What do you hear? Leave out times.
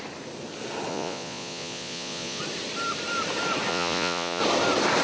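Surf.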